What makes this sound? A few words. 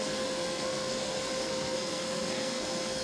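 whirring hum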